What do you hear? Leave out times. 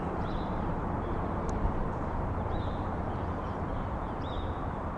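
Footsteps crunching on a gravel path over a steady low rumble.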